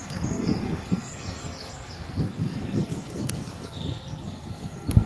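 Small birds chirping and singing, with an uneven low rumble underneath and a sharp knock about four and a half seconds in.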